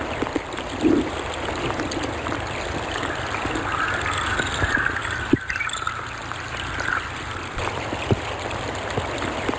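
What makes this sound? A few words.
stream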